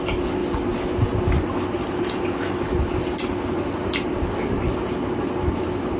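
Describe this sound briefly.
Wet eating sounds from chicken curry and roti eaten by hand: irregular sharp smacking clicks and soft squishes of mouth and fingers in the curry.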